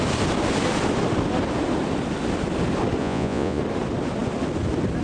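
Surf breaking and wind buffeting the microphone: a steady, rough rushing noise.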